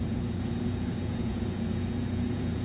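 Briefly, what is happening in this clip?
A steady low hum with a hiss over it and a faint high whine, unchanging and with no speech.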